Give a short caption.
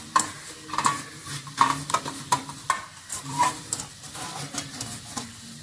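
A hand rubbing ghee around the inside of a stainless steel plate: repeated swishing strokes with small, irregular clicks and knocks on the metal, over a faint steady hum.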